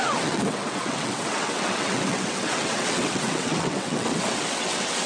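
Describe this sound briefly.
Typhoon-force winds of Super Typhoon Haiyan (Yolanda) blowing with driving rain: a loud, steady rushing noise with repeated gusts buffeting the microphone.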